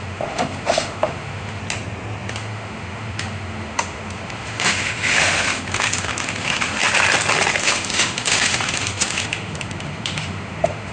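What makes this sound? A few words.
noodle packet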